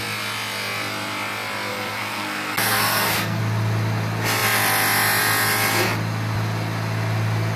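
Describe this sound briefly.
Electric motor of a buffing machine running with a steady hum while a metal meat-grinder part is pressed against the spinning cloth buffing wheel.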